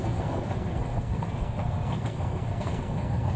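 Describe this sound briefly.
Moving train running steadily: a continuous low rumble of wheels on rails.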